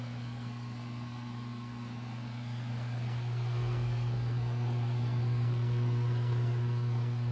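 Heat pump outdoor unit running: a steady low hum with the condenser fan turning on its newly fitted motor, growing a little louder about halfway through. The new fan motor runs smooth and quiet, without the squeal of the old motor's worn bearings.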